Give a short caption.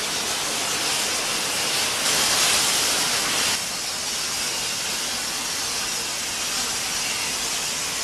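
Steady hiss and rush of steelworks machinery, changing in level and character at several cuts.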